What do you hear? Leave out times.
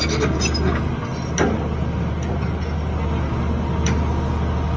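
Doosan 300LC excavator's diesel engine running at a steady pitch while the boom and arm are worked.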